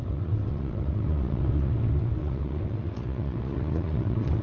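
Steady low rumble of a car being driven along a city street, heard from inside the cabin: engine and tyre noise.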